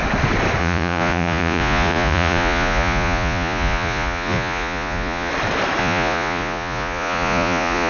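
Choppy lake waves breaking and washing onto the shore in a steady rush, with wind buffeting the microphone.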